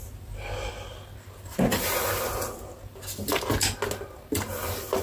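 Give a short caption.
Green pepper pieces being dropped by hand into a blender jug: scattered soft knocks and thuds against the jug, with short stretches of rustling handling noise between them.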